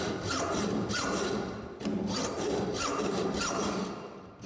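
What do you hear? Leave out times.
Hand hacksaw cutting a steel L-profile (angle iron) held in a bench vise.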